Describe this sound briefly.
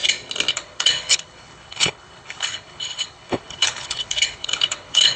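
Light metallic clicks and clinks, irregular and a dozen or so in all, as a steel pick pries a wire snap ring out of its groove in a Ford Bronco's automatic locking hub on the Dana 44 front axle.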